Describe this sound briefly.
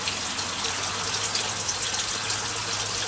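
Steady rush of running water, even and unbroken.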